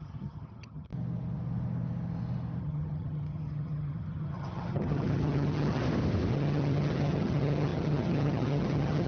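A vehicle engine running with a steady low hum from about a second in. About five seconds in it cuts to loud, steady road and engine noise of the camper van driving through a road tunnel.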